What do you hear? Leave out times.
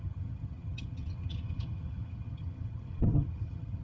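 Handling noise from a factory speaker being taken out of a car door: a few light clicks.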